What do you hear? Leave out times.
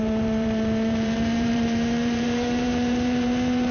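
Triumph Street Triple's three-cylinder engine accelerating hard through the gears, heard from on board.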